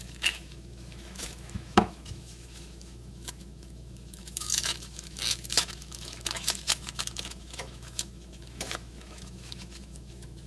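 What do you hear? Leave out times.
Dry, papery onion skin being peeled and torn off a yellow onion by gloved hands: irregular crinkling and tearing.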